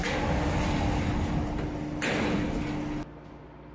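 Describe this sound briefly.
Spinning tool pressed against a rotating metal sheet on a large spinning lathe.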